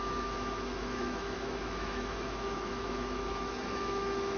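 EJCA dust extractor running steadily just after start-up: its motor and fan give a steady whine over an even rush of air.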